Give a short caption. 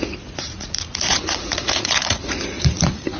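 A Panini Zenith hockey hobby pack's wrapper being torn open and crinkled in the hands.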